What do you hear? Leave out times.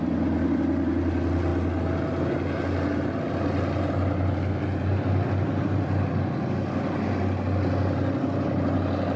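Diesel locomotive engine running with a steady low hum as a passenger train passes, its coaches rumbling over the rails.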